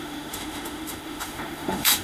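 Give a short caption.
Pliers clicking and snapping as they grip and tear nickel strips off the lithium-ion cells of a DeWalt power-tool battery pack: a handful of separate sharp clicks.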